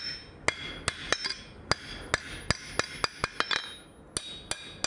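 Hand hammer striking a red-hot bar laid over the edge of an anvil, bending it down: a run of ringing metal-on-metal strikes, about three a second, with a short pause near the end.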